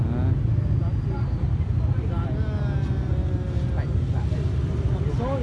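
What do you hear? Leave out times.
Street traffic with motorbike engines running as a steady low rumble.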